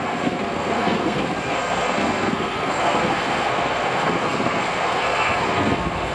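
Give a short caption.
Volvo motor grader's diesel engine running steadily as the machine moves slowly across snow-covered ground.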